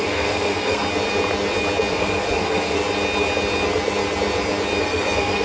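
Bosch stand mixer's motor running steadily at speed, its whisk beating eggs and sugar in a stainless steel bowl, a constant whirring hum.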